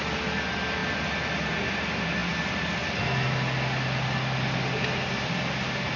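Drolet Heatpro wood furnace running with a fire burning in the firebox: a steady rushing hum, with a low hum tone coming in about two and a half seconds in.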